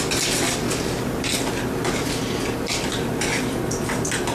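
A utensil scraping and tapping the inside of a bowl as thick cream of mushroom soup thinned with broth is scraped out into a pressure cooker pot: a series of short, irregular scrapes and clicks.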